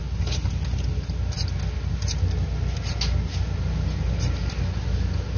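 A few faint, sharp clicks and smacks from a bearded dragon's mouth and tongue working at a slippery piece of pear, over a steady low rumble.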